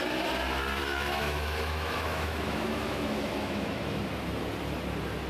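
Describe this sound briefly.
A motor engine passing by.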